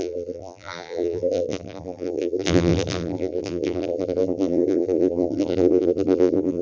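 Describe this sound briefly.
Domestic pigeons cooing continuously, the calls overlapping without pause. A few short bursts of noise cut across them.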